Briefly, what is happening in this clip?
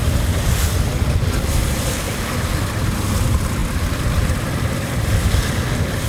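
Wind buffeting the microphone over the steady low rumble of a boat running at trolling speed, with the wash of its wake.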